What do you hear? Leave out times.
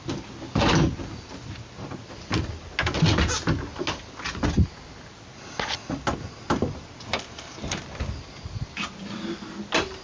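Wooden RV cabinet doors being opened and shut by hand.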